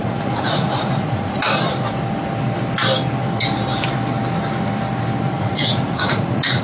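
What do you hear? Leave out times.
A steel spoon clinks and scrapes against a metal karahi as chicken, tomatoes and spices are stirred and mashed in ghee.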